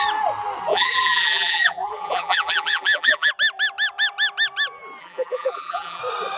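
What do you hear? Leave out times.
Men yelling: several long, high-pitched held shouts.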